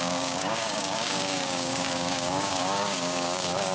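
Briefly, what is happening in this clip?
String trimmer engine running steadily at high throttle while cutting tall grass, its pitch wavering up and down as the load changes.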